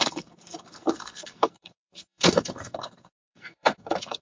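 A car glove box being emptied and handled: an irregular run of plastic knocks, clicks and rattles with short pauses, as items are pulled out and the glove box door is moved.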